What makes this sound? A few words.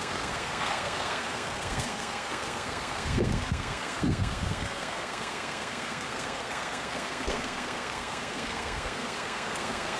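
rain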